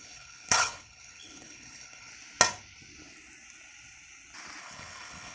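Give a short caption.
Pancit noodles with vegetables and chorizo sizzling in a metal wok as they are tossed with metal tongs.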